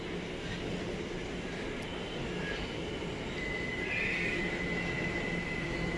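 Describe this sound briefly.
Electric passenger train running alongside the platform with a steady low rumble.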